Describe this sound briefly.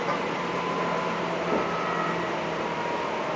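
Steady running noise inside the passenger cabin of a Seibu 10000 series limited express train at speed: an even rumble and hum with no sudden knocks.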